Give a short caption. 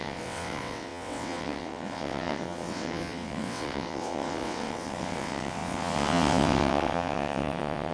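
Mark 3 passenger train, led by a driving van trailer and propelled by a Class 90 electric locomotive at the rear, running through the station without stopping.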